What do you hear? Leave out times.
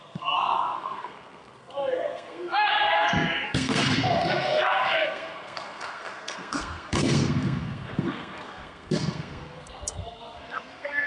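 Dodgeballs being thrown and hitting the hardwood gym floor and players, several sharp smacks that ring on in the hall.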